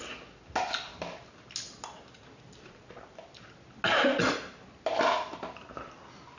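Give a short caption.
A person eating, with chewing and mouth noises in irregular bursts.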